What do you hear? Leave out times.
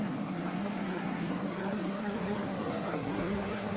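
Wood chipper's Ford six-cylinder gas engine running steadily at working speed with the chipper drum turning.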